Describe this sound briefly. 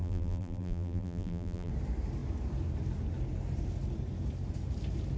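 Cabin noise of a VW T4 Transporter van on the move: a steady low engine drone and road noise, with a few short rattles standing out.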